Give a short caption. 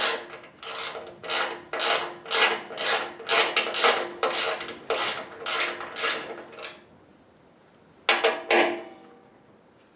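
Socket ratchet clicking rapidly as bolts are backed out of a snowblower's auger housing, in several long runs broken by short pauses.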